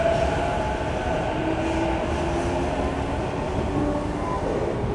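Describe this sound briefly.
Running sound inside a JR East E233-1000 series electric train as it pulls away and gathers speed.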